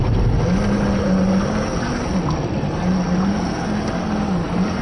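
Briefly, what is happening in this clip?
Traxxas TRX-4 RC crawler's electric motor and gears whining, the pitch rising and falling with the throttle over a steady hiss.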